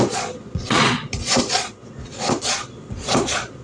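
Large kitchen knife chopping an onion on a wooden chopping board: about five separate strokes, a little under one a second, the loudest about a second in.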